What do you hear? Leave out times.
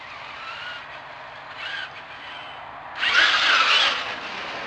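Traxxas E-Maxx monster truck's Hobbywing 150A brushless motor whining in short throttle bursts.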